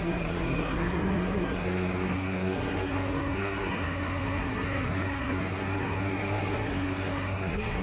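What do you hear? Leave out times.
Race motorcycle engine heard on board at full throttle, its pitch climbing in steps with a sudden drop at each upshift.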